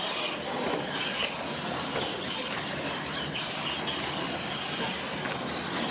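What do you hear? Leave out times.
Two radio-controlled Pro Mod monster trucks racing on a concrete floor: electric motors whining and tyres scrubbing.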